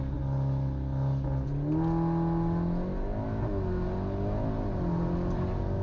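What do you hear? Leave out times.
Turbocharged 2.0 TSI four-cylinder engine of an 8Y Audi S3 and its velocity-stack intake, heard from inside the cabin while accelerating hard at full throttle. The note climbs steadily, and its pitch dips back a couple of times as the gearbox shifts up.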